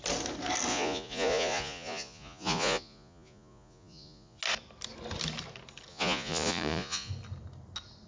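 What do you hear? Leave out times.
Hard plastic parts of a remote-control dinosaur toy clicking, tapping and rattling as they are handled and fitted together, in irregular bursts.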